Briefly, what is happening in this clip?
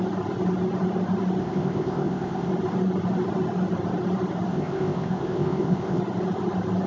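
Loud, steady drone of running machinery in an engine room.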